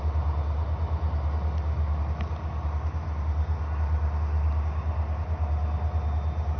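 Union Pacific diesel-electric locomotives running in a rail yard: a deep, steady engine drone that pulses slightly.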